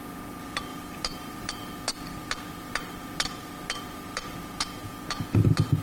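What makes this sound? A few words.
hammer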